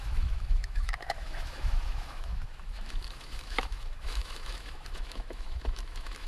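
A low, uneven rumble, with a few light handling clicks and a brief rustle of a plastic bag about three and a half seconds in.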